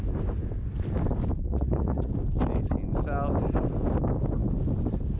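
Wind on the camera microphone: a constant low rumble and buffeting, with a brief voice about halfway through.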